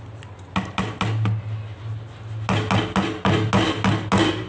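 Metal utensils clinking and knocking against a steel pan as semolina is added to boiling sugar syrup and stirred for suji halwa. A few light clinks come about a second in, then a quick run of about eight ringing knocks near the end, over a steady low hum.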